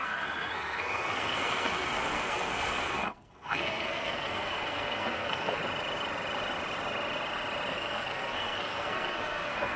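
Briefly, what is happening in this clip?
Electric motor and gear drivetrain of a scale RC Land Rover Defender whining under throttle while it sits stuck in a mud pit with its wheels spinning.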